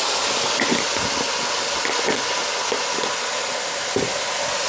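Minced beef sizzling steadily as it browns in a frying pan, with small crackles and a few light knocks scattered through.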